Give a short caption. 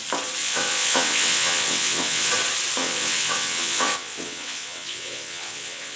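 Chopped onions and garlic sizzling in hot oil in a steel kadai while a wooden spatula stirs them, scraping against the pan in short strokes.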